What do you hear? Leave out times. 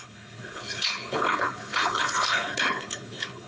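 Reloading press working spent brass rifle cases one after another, depriming and neck-sizing them: irregular metallic clicks, clinks and clacks of brass and steel.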